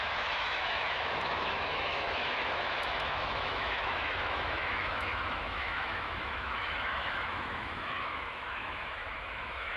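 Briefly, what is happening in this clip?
Antonov An-124's four Progress D-18T turbofan engines running loud on the runway, the sound slowly fading.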